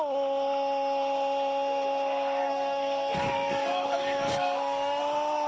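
Football commentator's long drawn-out goal cry: one voice holding a single steady note for about five seconds after a short break near the start.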